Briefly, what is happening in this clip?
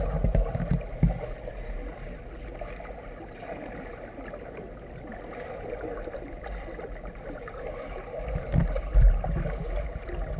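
A swimmer diving in and swimming freestyle, heard through a camera held underwater: muffled splashing and bubbling from the strokes and kicks.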